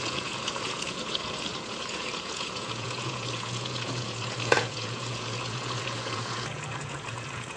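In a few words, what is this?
simmering pot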